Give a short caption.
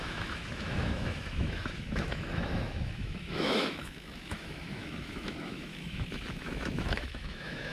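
Mountain bike rolling fast down a dirt singletrack: a continuous rough rumble of tyres on dirt and wind on the microphone, with several sharp knocks as the bike jolts over bumps.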